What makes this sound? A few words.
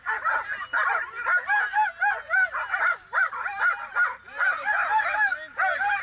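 dog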